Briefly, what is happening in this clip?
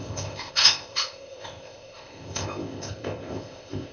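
Scattered knocks, clicks and clatter of kitchen things being handled as a stick blender is fetched and set up.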